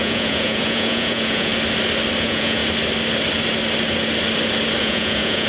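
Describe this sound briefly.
Inside the cockpit of a BAC Jet Provost in flight: a loud, steady rush of engine noise from its Armstrong Siddeley Viper turbojet mixed with airflow over the canopy.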